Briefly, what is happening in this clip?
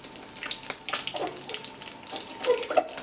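Pieces of hilsa fish shallow-frying in hot oil in a wok: a steady sizzle full of fine crackling spatters.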